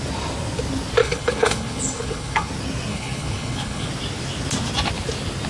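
A few sharp clicks and light knocks over a low, steady background: a quick cluster of three or four about a second in, another shortly after, and a single one near the end.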